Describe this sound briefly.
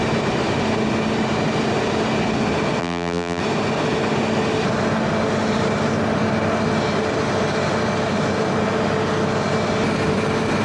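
Steady mechanical drone of aircraft ground machinery running, with a constant low hum and a higher whine held throughout.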